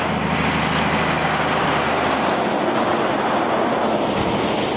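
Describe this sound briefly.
Heavy diesel road-train trucks. First a distant prime mover's engine pulls steadily, its note stepping with gear changes.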